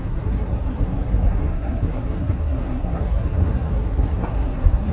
walking around Graz main station at Friday night
(Sony PCM D50, Primo EM172)